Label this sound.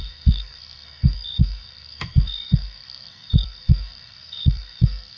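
heartbeat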